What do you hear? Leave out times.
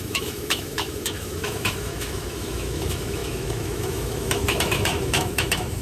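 Metal utensils clinking and scraping irregularly against a cooking pan, with a steady low rumble beneath.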